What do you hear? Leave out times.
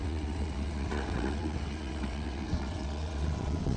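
Doosan wheeled excavator's diesel engine running under digging load, with sharp knocks from the bucket and soil several times.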